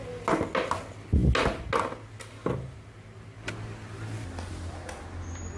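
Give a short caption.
Skateboard being handled on a tiled floor: a string of sharp knocks of the deck and wheels.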